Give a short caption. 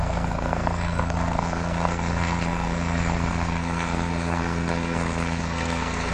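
Helicopter's rotor and turbine engine running as it comes in low to land, a steady drone with several steady low tones.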